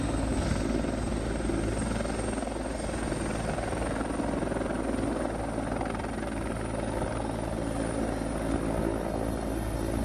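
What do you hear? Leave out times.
Helicopter lifting off into a low hover: the turbine engine and main rotor run steadily at high power. A high turbine whine creeps slightly up in pitch over a heavy rotor rumble.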